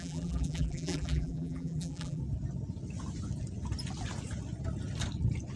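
Water sloshing and lapping over a steady low rumble, with scattered light clicks and splashes throughout.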